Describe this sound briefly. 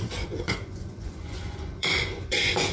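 Electric hand mixer running steadily, its beaters whirring through cooked caramel icing in a stainless steel pot.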